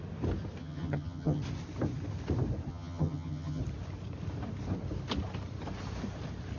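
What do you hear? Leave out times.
A boat's engine running with a steady low hum, with scattered knocks and thumps against the boat.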